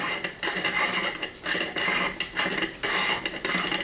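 Metal camera adapter being unscrewed by hand from a telescope's field flattener: the threads scrape in short repeated strokes, two or three a second, as the ring is turned.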